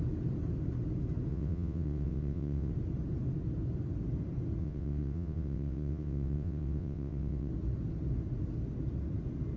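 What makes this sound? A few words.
jet engine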